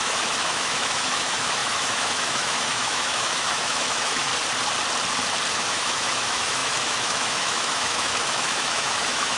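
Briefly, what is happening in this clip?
Small rocky stream running over a little cascade: a steady, even rush and splash of water that does not change.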